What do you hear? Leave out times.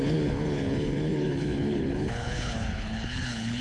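Dirt bike engine running at low revs, its pitch wobbling up and down with small throttle movements.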